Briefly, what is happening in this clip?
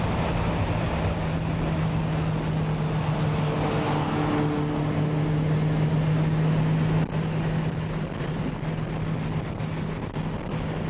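Car engine droning steadily at motorway cruising speed, with tyre and wind noise, heard from inside the cabin.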